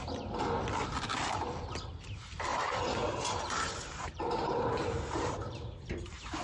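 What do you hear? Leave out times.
Steel trowel scraping and smoothing wet cement render on a concrete footing, in repeated irregular strokes.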